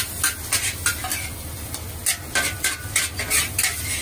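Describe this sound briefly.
Metal spatula scraping and clanking against a carbon-steel wok, many quick irregular strokes as noodles are stir-fried and tossed, over a steady low hum.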